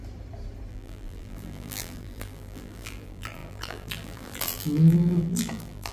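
A metal spoon scraping and clicking inside a plastic jar as food is scooped out, a few short scrapes. A person's voice sounds briefly about four and a half seconds in.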